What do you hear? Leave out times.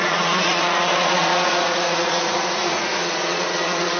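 Several go-kart engines running together on the track, their pitch repeatedly rising and falling as the karts accelerate and slow.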